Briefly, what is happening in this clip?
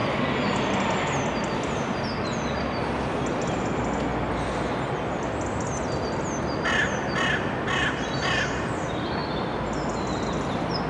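Open-air railside ambience.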